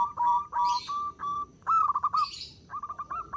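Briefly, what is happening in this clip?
Zebra doves (perkutut) cooing: phrase after phrase of rapid staccato notes, each ending in a longer drawn-out coo, with short pauses between phrases and at times two voices overlapping.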